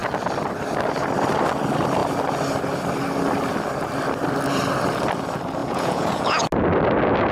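Passenger hovercraft crossing open water: its propellers and fans give a steady drone with a faint low hum running through it. About six seconds in it cuts off abruptly, replaced by wind buffeting the microphone.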